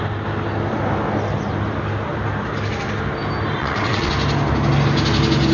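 Steady outdoor background noise with birds calling, the bird sounds clearest in the second half; the sound drops out abruptly for a moment near the end.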